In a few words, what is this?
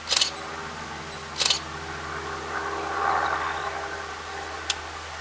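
clicks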